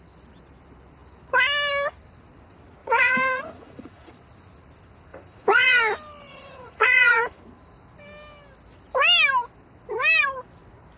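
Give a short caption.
Domestic cat meowing over and over, calling for a mate.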